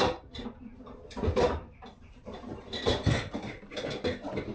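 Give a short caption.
Kitchen pots, bowls and utensils being handled: a series of separate knocks and clinks of dishware.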